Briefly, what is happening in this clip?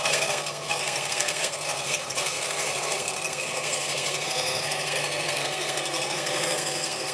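A bandsaw running steadily with its blade cutting through a curved wooden workpiece.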